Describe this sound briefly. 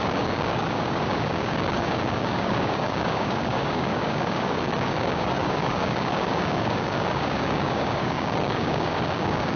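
Small airplane in cruise: the steady drone of its engine and propeller mixed with rushing air noise, unchanging throughout.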